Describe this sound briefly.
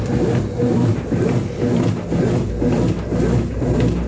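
Brastemp top-load washing machine agitating a small load in soapy water on turbo agitation at the extra-low water level: a steady motor hum with a rhythmic churning of water and clothes.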